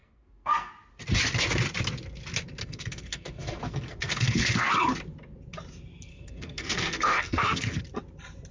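A small dog yaps twice; then a dog barks repeatedly at a car's moving windshield wiper, over a rushing, scraping noise.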